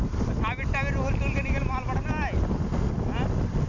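Loud, steady wind noise on the microphone of a moving motorcycle, with the bike's engine running underneath.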